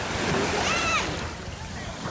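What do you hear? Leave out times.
Sea water washing in small waves at a sandy shore, a steady rush.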